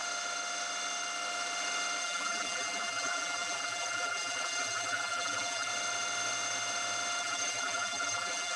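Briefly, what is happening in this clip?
Milling machine spindle starting up and running steadily, with a whine on several fixed pitches, as a 6 mm carbide end mill cuts an aluminium bar.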